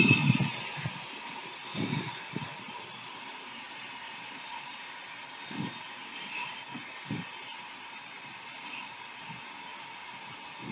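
Handheld hair dryer running steadily: a constant rush of air with a faint steady whine. A few short low thumps come and go over it, the loudest about half a second in.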